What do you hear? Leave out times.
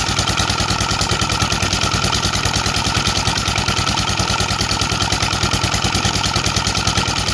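Small stationary diesel engine running steadily at constant speed with a fast, even beat of firing pulses, driving a tubewell water pump.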